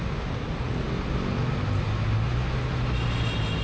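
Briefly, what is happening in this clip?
Busy city road traffic.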